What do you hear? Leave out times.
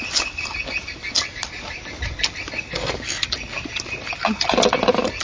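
Eating at the table: scattered clicks of chopsticks and shrimp shells, with chewing and lip smacks.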